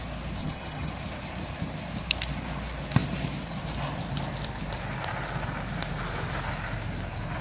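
Snail shells clicking against each other as they are picked up and handled: a handful of sharp, light clicks over a faint steady hiss.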